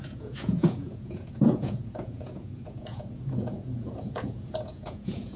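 A handful of light clicks and knocks from wires, connectors and small parts being handled during refrigerator wiring work, the loudest a little under one and a half seconds in.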